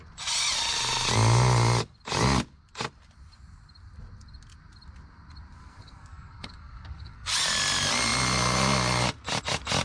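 Cordless drill driving mounting screws for an electrical disconnect box into a house wall. There are two runs of about a second and a half each, the first followed by a couple of short trigger bursts, and a few more short bursts near the end.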